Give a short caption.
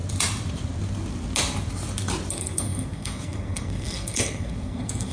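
Small pre-cut bits being popped out of a foam-board puzzle panel by hand: several short, sharp snaps and clicks at irregular intervals.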